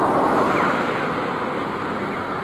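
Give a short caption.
Road traffic passing.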